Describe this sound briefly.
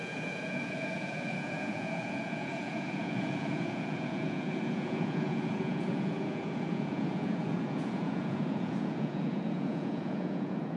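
Athens Metro Line 3 train pulling out of an underground station.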